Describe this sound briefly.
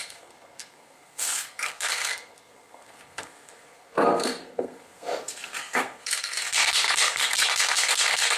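Aerosol spray paint cans hissing in many short bursts onto a rifle stock, with two longer sprays.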